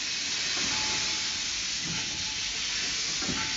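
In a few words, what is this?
steam locomotive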